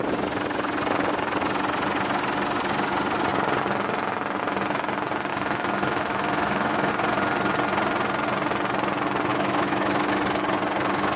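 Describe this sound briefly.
Steady engine and rotor noise of a helicopter in flight, an unbroken hiss with constant humming tones.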